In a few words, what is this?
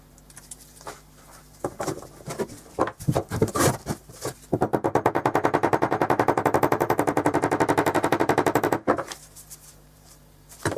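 hammer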